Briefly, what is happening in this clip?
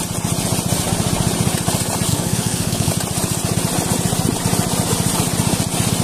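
Water splashing and spraying hard as a mass of fish thrash inside a hauled-in seine net. Underneath runs a small engine, a rapid, even low throb that stays steady throughout.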